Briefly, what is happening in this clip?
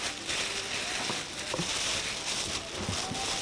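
Clear plastic bag crinkling and rustling right against the microphone, a dense, uneven crackle of small clicks.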